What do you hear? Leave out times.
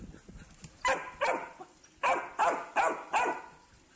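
A puppy barking repeatedly.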